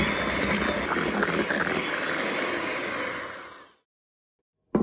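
Electric hand mixer with twin wire beaters whisking cream cheese, sugar and eggs in a glass bowl, running steadily, then winding down and stopping about four seconds in. A short sharp knock near the end.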